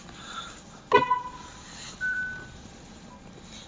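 Two short beeping tones. About a second in a loud, sharp tone rings on briefly, and about two seconds in a higher, steady tone lasts about half a second. Two faint short blips follow near the end.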